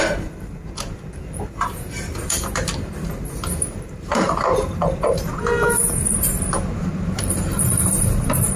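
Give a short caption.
Small clicks, taps and rustles of a rubber foot being worked onto the metal frame of a two-burner gas stove by hand, coming at irregular moments.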